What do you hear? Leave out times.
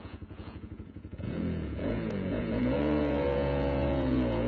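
Single-cylinder engine of a Bajaj Pulsar NS200 under full-throttle acceleration.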